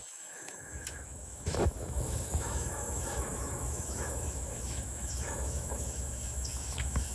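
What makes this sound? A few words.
outdoor ambience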